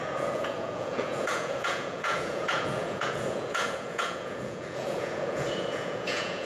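A tool tapping against the wall: about seven sharp knocks in under three seconds, each with a short ring, over a steady background hum.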